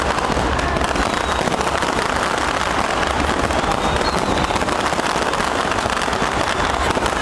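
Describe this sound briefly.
Fireworks display with many shells and fountains going off at once, a loud, dense, unbroken crackle of bursts.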